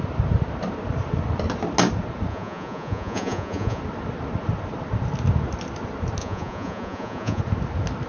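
Adhesive tape being peeled off the edges of a paper drawing: scattered small crackles and clicks, the sharpest about one and a half seconds in.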